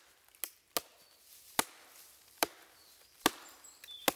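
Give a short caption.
Axe chopping into a fresh log, cutting notches.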